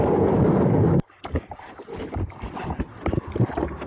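Plastic kayak hull scraping and grinding over a rocky bank as it slides into the water, loud and rough for about a second before cutting off abruptly. After that come quieter scattered knocks and clicks of gear and a net being handled in the kayak.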